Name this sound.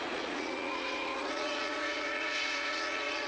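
steam whistle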